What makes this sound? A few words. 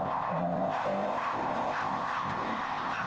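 drifting car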